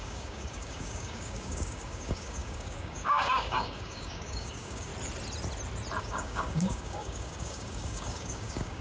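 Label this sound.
animal call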